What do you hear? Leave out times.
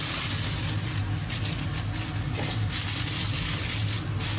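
Aluminium foil crinkling as it is folded and pressed by hand, over a steady low mechanical hum.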